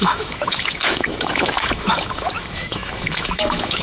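Shallow muddy water splashing and sloshing as hands grope in a rice-field ditch to grab fish, in a string of irregular short splashes.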